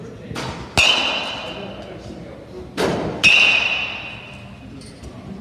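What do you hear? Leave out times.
Metal baseball bat hitting balls during batting practice.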